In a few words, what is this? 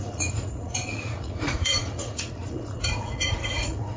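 cutlery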